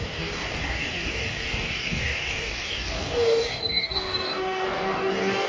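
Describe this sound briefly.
Coal hopper wagons of a freight train rolling past on the rails, with a steady rolling rumble and wavering metallic squeals from the wheels.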